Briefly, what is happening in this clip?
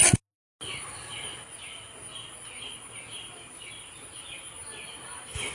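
Curved steel sickle blade being sharpened on a whetstone.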